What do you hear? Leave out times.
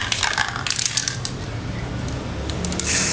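Aerosol can of black spray paint sprayed onto the scissors in many short hissing bursts, over a steady low background hum.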